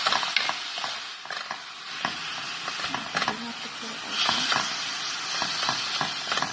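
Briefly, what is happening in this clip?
Diced raw chicken sizzling in a little oil in a nonstick wok, stirred with a wooden spatula that scrapes and knocks against the pan.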